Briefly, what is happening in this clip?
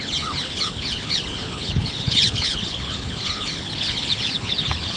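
Many birds chirping and chattering at once in a dense, continuous chorus.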